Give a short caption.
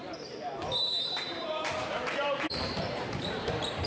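Basketball game in a gym.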